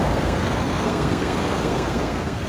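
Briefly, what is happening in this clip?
Small surf waves breaking and washing up on a sandy shore, with wind buffeting the microphone.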